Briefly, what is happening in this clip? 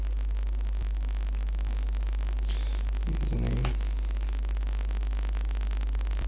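Steady low electrical hum under a constant hiss of static from the recording chain.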